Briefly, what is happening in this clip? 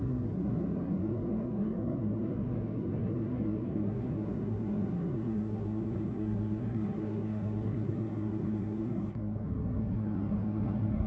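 Steady drone of a lightweight gyroplane's engine and pusher propeller heard from inside the cockpit in flight.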